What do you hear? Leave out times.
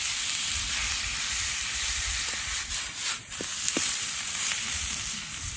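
Minced meat with onion and garlic sizzling steadily as it fries in an oiled skillet over a wood campfire, being cooked through. A wooden spatula stirs and scrapes the pan now and then.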